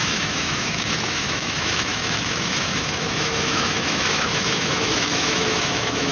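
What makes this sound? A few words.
sparkler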